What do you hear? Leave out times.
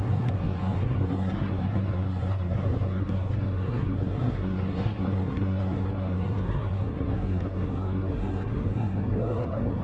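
Kawasaki Ninja 1000SX's inline-four engine idling steadily.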